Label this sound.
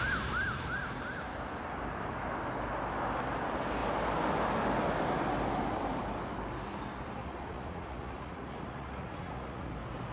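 siren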